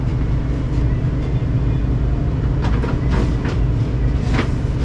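Steady low background hum, with a few short crinkles of a plastic bread bag being handled between about three and four and a half seconds in.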